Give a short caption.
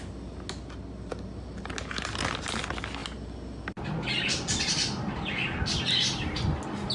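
Handling noises: plastic food packaging crinkling and rustling, with scattered clicks and taps.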